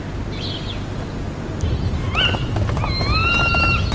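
A few faint bird chirps, then from about halfway the low shuffle of a crowd walking. Near the end comes a long whistling call that rises and then holds its pitch.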